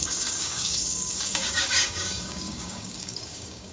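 Tortillas sizzling as they fry in bacon grease on a hot flat-top griddle, a steady frying hiss that eases off a little near the end.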